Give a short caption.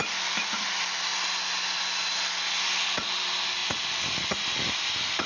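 Electric angle grinder with an abrasive disc grinding a steel blade, a loud, dense grinding noise with sparks flying.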